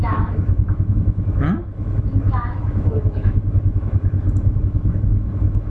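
A steady low rumble fills the background, with a few faint, brief snatches of voices above it.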